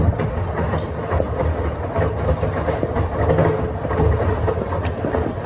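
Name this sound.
washing machine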